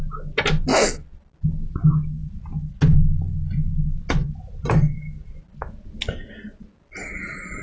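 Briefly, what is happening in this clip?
Scattered clicks and knocks of a Dell D620 laptop's plastic casing and a screwdriver being handled during disassembly.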